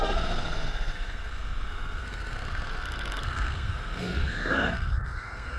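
Water splashing and churning right at the camera, held at the surface of a swimming pool of water. A drawn-out yell dies away at the very start, and a short cry comes about three-quarters of the way through.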